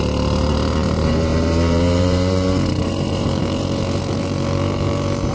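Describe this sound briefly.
Small motorcycle engine running under way, heard from the rider's seat.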